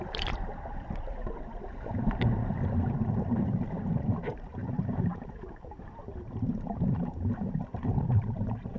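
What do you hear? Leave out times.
Muffled water sounds heard through a GoPro's waterproof housing as it goes underwater.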